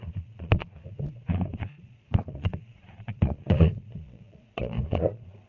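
Handling noise on a handheld phone microphone: irregular bumps, rubs and knocks as the phone is shifted about, over a low rumble.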